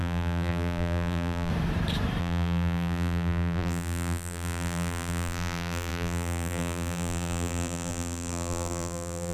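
Road traffic: a steady low rumble of passing cars, motorbikes and trucks. One vehicle engine grows louder near the end as it passes close.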